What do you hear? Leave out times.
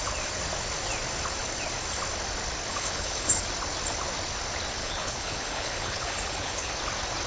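Water rushing steadily over a low, wide waterfall and splashing into the pool below.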